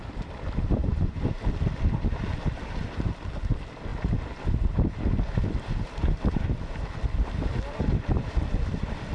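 Spasmodic Geyser splashing and hissing as it erupts in small, repeated spurts. Gusts of wind buffeting the microphone are the loudest part, from about half a second in.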